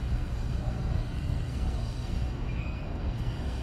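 Steady low background rumble, with a faint short high peep about two and a half seconds in.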